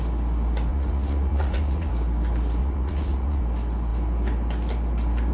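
A deck of oracle cards shuffled by hand: an irregular run of quick card slaps and rustles, over a steady low hum.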